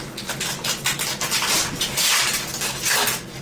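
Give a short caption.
Crinkling and rustling of a trading-card pack's foil wrapper and the cards being handled: a run of short rustles.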